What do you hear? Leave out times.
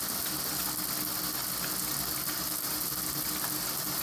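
Shower running at a trickle, water splashing steadily onto the shower floor, with a dog lapping the water from the floor.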